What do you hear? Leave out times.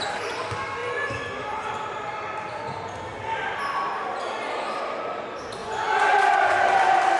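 Basketball being dribbled on a hardwood gym floor, with players' and spectators' voices echoing in a large hall.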